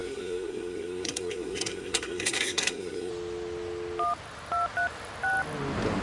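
Payphone dial tone, a steady two-note hum, that cuts off after about four seconds as four keypad touch-tones are pressed in quick succession. A few light clicks and rattles come between about one and three seconds in.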